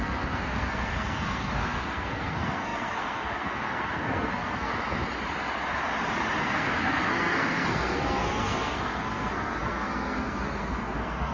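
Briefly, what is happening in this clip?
Road traffic noise.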